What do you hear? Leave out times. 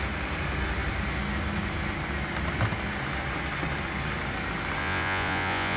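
Electric rotary car polisher running steadily with a high motor whine as it buffs a painted door panel.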